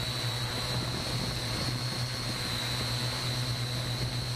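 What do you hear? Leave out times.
Parrot AR.Drone quadcopter's four motors and propellers running in flight, heard close up from a camera mounted on the drone: a loud, steady buzzing hum with a high whine that wavers slightly in pitch.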